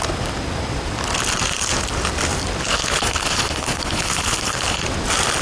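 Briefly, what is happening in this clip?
Dry leaf litter crunching and rustling in several irregular bursts, with a few sharp clicks in between.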